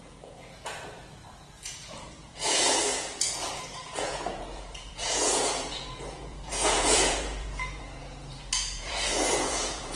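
A boy eating instant noodles, with four loud, hissing intakes of air about two to three seconds apart: slurping noodles and sniffing.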